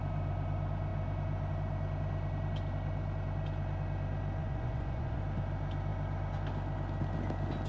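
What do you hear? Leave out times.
Tractor engine running steadily while driving the hydraulics of a scissor-lift side-tipping trailer as it raises its box, with a steady whine over the engine hum.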